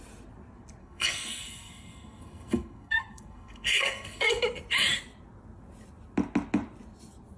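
Knocks and scrapes on a cardboard box, a few scattered over several seconds, ending in three quick knocks. A loud cluster in the middle has short voice-like sounds mixed in.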